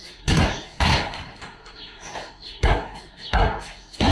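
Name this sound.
ball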